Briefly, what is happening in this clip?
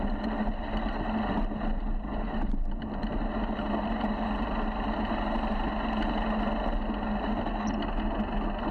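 A 50cc four-stroke motorized-bicycle engine running steadily under way, holding a near-constant pitch.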